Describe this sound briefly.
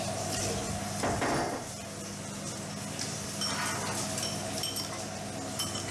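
Chopsticks and spoons clinking and knocking against ceramic bowls and plates as people eat.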